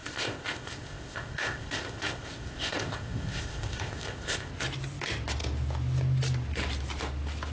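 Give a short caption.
A tarot deck being riffle-shuffled.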